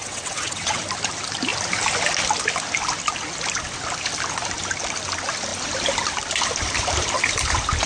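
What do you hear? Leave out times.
Tidal river water lapping and trickling at the edge of a gravel bank, in uneven small splashes and crackles over a steady wash.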